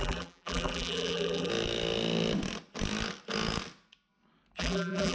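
A power tool running in bursts, working a specialty puller on a steering column: a short burst, then one steady run of about two seconds, then shorter runs, with a brief pause about four seconds in.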